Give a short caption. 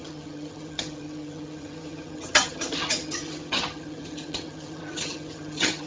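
Scissors snipping through deco mesh ribbon and the mesh being handled.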